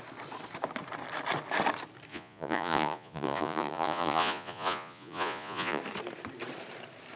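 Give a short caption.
Plastic shrink wrap being torn off a cardboard trading-card box and the box pulled open, crinkling and crackling in irregular bursts.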